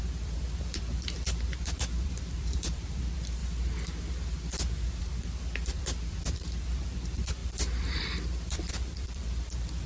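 Small, irregular metallic clicks of a lock pick working the pin tumblers of a Hyper Tough padlock held under tension, a few sharper ticks standing out among them.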